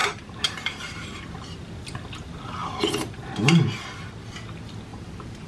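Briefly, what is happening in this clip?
A metal spoon clinking and scraping against a small bowl while soup is spooned up and slurped from the spoon.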